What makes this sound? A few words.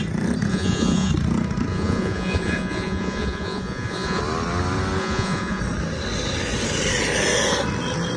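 car horn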